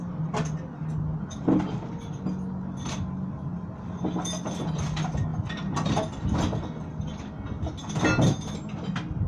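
Scattered light clinks and knocks, several a few seconds apart and the loudest about 8.1 s in, over a faint steady hum.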